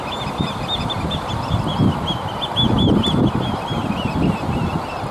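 Eurasian oystercatchers calling: a rapid, unbroken run of short, shrill piping calls.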